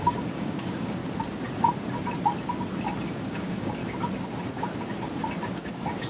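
Water trickling steadily, with many small drips and bubbly plinks a few times a second over a soft running hiss.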